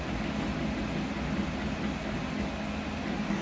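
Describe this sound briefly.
Home-built CoreXY 3D printer running a print: stepper motors and belt drive whirring as the print head moves, over a steady fan hum.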